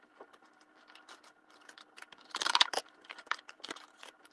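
Small objects being handled and rummaged through in a wooden drawer: scattered light clicks and knocks with rustling, and a louder rustle about two and a half seconds in.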